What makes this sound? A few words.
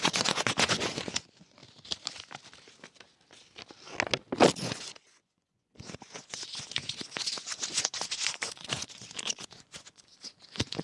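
scratching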